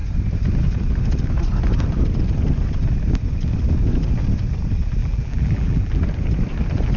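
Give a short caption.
Wind buffeting the rider's camera microphone during a fast mountain-bike descent, over a steady rumble of knobby tyres rolling on loose dirt and rock. Scattered clicks and knocks from the bike rattling over the bumps.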